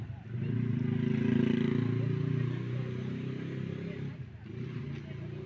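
A motorcycle engine passing close by, swelling to its loudest about one and a half seconds in and fading by about four seconds, heard over people's voices.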